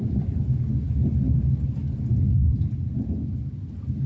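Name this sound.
thunder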